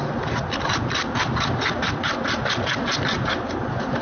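A knife sawing back and forth through a fruit on a paper bag: a quick run of short scraping strokes, about four or five a second, with the paper rustling under it.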